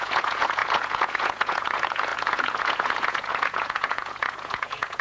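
Crowd applauding: a dense patter of many hands clapping that thins slightly near the end.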